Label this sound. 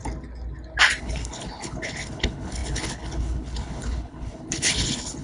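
bubble wrap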